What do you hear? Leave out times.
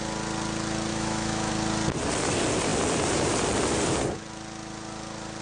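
Petrol-engined inflator fan running steadily while filling a hot air balloon envelope.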